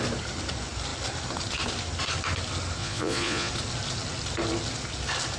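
Water bubbling steadily at a rolling boil in a stainless steel pot, with a wooden spoon scraping and knocking against a stone mortar several times as pounded spice paste is scooped out.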